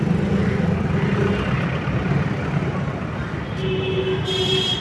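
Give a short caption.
Steady road traffic noise of passing vehicles.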